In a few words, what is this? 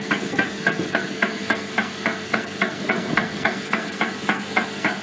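pipe-bursting hammer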